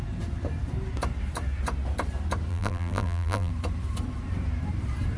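Cleaver chopping meat on a chopping block: a run of about a dozen sharp strikes at roughly three a second, starting about a second in and stopping about four seconds in, over a steady low rumble.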